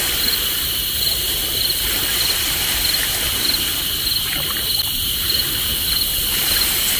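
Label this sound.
cricket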